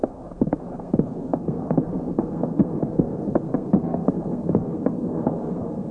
Sound effects > Natural elements and explosions
Fireworks echoing on facades
Fireworks echoing against the facades in my street